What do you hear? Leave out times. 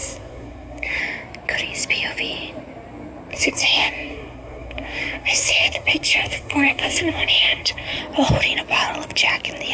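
A person whispering in phrases with short pauses.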